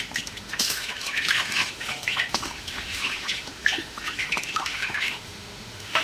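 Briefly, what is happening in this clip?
Spice-coated mackerel deep-frying in hot oil in a steel wok.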